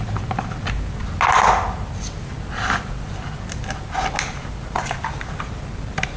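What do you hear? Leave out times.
Scattered small clicks and taps of a plastic hot glue gun's housing, small screws and a screwdriver being handled as the housing screws go back in.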